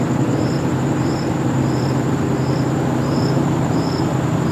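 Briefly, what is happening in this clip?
Night insects chirping, crickets among them.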